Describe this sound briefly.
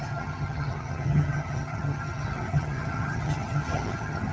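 Ural-4320 six-wheel army truck's diesel engine running as the truck is driven off its parking spot. A steady high tone runs throughout, with irregular low thumps.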